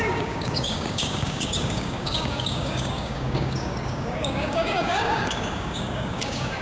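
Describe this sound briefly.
Footballers calling and shouting to each other across an outdoor pitch, with scattered thuds of the ball being kicked and bouncing on the hard playing surface.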